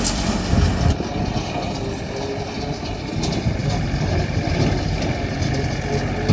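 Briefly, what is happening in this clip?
John Deere 790 compact tractor's three-cylinder diesel running steadily with its 5-foot PTO rotary cutter engaged as it drives across the field.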